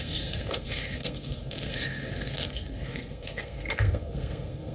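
Plastic lipstick tube handled and opened, its cap pulled off and the stick twisted up: light rustling and four sharp plastic clicks, the loudest about four seconds in.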